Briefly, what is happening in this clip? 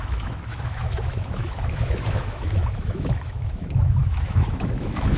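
Shallow seawater sloshing and splashing around legs wading through it, in uneven strokes, over a steady low wind rumble on the microphone.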